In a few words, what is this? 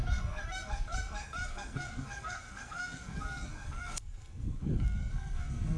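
goose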